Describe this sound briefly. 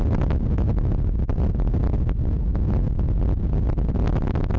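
Storm wind buffeting the microphone over heavy surf.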